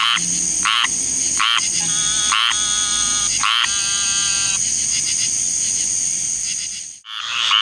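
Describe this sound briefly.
Squirrel treefrogs calling.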